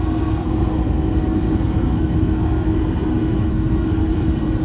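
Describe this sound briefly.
Steady in-cabin roar of a Boeing 737 MAX 8's CFM LEAP-1B engines and airflow during descent on approach, with a constant low hum.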